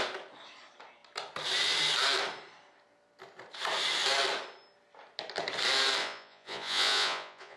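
Cordless drill running in short bursts of about a second each, about six times, with a whining motor and brief pauses between runs at the bolted flange of a hatch mold.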